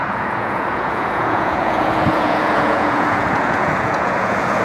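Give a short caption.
Jet engines of an Emirates Airbus A380 on final approach to land: a steady roar that builds as the aircraft comes in low.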